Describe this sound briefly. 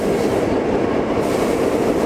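R42 subway car running at steady speed through a tunnel, heard from inside the car: a loud, even rumble of steel wheels on rail.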